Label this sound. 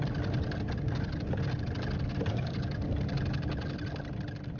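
motor vehicle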